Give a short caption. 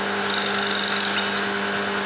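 Racket-tailed treepie (tangkar cetrong) calling.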